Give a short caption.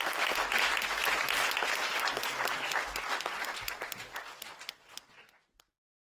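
An audience applauding.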